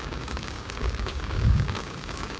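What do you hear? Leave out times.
Steady hiss of heavy rain falling, with scattered raindrop ticks and low rumbles on the microphone.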